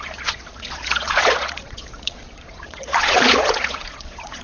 Sound effects > Natural elements and explosions
Light Splashing Waves
Some light splashing of water I recorded at a swimming pool in Italy in the summer of 2024. Recorded on a Zoom H4n Pro Black, slightly edited in Reaper, mostly cutting out some not so usable parts.
Swimming, Waves, Water, pool, Splash